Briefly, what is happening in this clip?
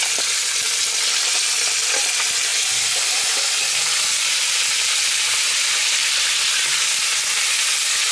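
Cubes of raw pork sizzling steadily as they sear in a hot Petromax FT9 cast-iron Dutch oven, stirred with a wooden spatula.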